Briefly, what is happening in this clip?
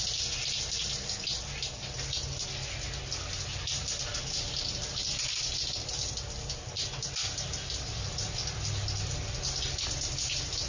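Water from a hand-held shower running and splashing over a soapy baby monkey being rinsed.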